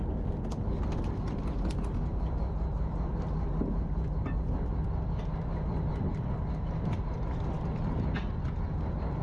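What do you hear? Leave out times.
Fishing boat's engine running steadily with a low rumble.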